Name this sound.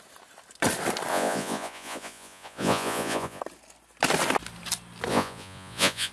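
shovelled dirt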